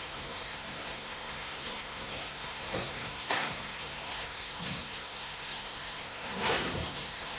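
Steady sizzle of sliced courgettes frying in a pan on a gas hob, with two brief louder spits about three and a half and six and a half seconds in.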